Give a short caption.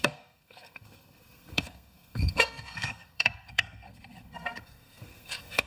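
A putty knife scrapes thick old grease out of a lawn tractor transaxle housing in irregular strokes. The strokes come with small knocks of the blade against the metal and brief pauses between clusters.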